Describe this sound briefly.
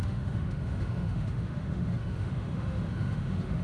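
Cabin noise of a Boeing 737-800 at takeoff thrust, heard from a window seat by the wing. Its CFM56-7B engines and the rushing air give a loud, steady low roar with faint steady whining tones above it, through the takeoff roll and into the initial climb.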